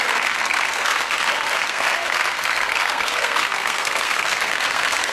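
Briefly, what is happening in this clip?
Concert audience applauding: a dense, steady run of clapping, with a few faint voices in the crowd.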